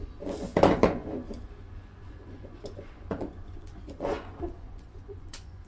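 Plastic quadcopter frame parts and wires handled on a desk: rustles and sharp clicks, loudest about half a second in, over a steady low hum.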